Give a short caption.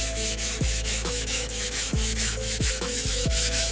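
Wood veneer door panel being hand-sanded with 320-grit waterproof sandpaper: rapid, steady back-and-forth rubbing strokes along the grain. This is the first, light sanding pass that prepares the veneer for polish.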